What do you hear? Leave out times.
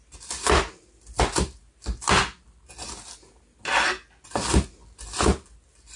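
Kitchen knife chopping an onion on a plastic cutting board.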